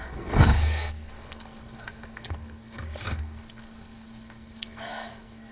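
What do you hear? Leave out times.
A person eating very spicy food.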